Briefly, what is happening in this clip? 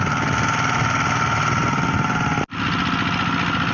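Single-cylinder diesel engine of a Kubota ZT155 two-wheel walking tractor chugging steadily under load as it pulls a trailer of rice sacks through mud. The sound is broken by three brief gaps.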